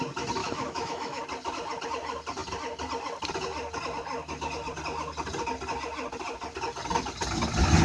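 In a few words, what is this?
diesel engine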